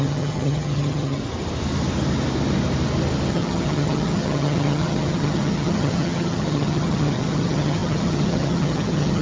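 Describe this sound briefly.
Helicopter in flight: a steady, loud low drone of engine and rotor.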